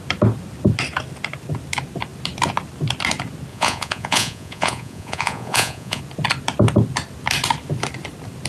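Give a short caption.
Small screwdriver tightening a wire into the terminal screw of a plastic two-way light switch.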